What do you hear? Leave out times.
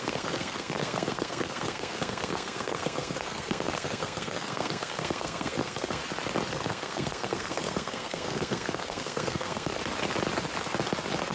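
Heavy tropical rain falling steadily, a dense, unbroken patter of drops hitting surfaces.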